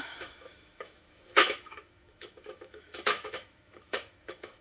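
Hard plastic clicks and knocks from a Brother TN660 toner cartridge being handled and fitted into its drum unit: a sharp knock about one and a half seconds in, then a run of small clicks and two more knocks.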